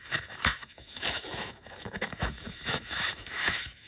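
Paper handling: thick printed art prints slid and rustled out of a paper envelope, in several soft swishes, with one sharp click about half a second in.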